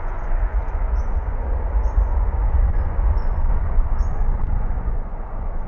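Steady deep rumble of jet aircraft engines, with a few faint short high chirps above it.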